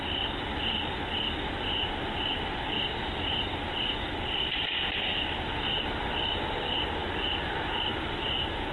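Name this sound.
cricket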